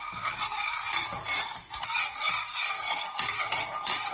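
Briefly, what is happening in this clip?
A metal spoon stirring a thick coffee-and-water mixture in a metal saucepan, with irregular clinks and scrapes against the sides of the pan.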